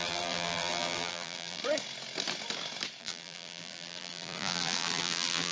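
Chainsaw engine running steadily, then cutting out about a second in. A few sharp knocks and a short shout follow, then a loud burst of rushing noise starts suddenly near the end.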